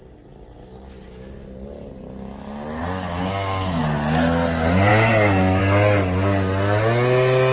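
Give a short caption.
Engine of a radio-controlled Piper Cub model plane flying past.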